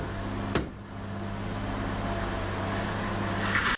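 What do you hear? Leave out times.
Truck engine running steadily.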